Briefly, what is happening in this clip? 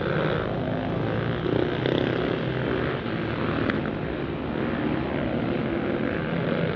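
Motocross motorcycle engines running around a dirt track, heard at a distance as a steady drone.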